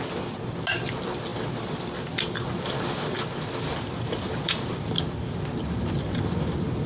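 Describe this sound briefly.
A person chewing soft food, sautéed cabbage and smoked turkey wing, close to the microphone, with sharp clicks and smacks scattered throughout.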